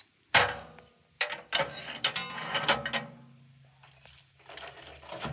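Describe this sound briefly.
A steel wood-burning stove and frying pan being handled, with metal clanks and knocks from the pan and the stove's doors, and wood and kindling rattling as the firebox is loaded.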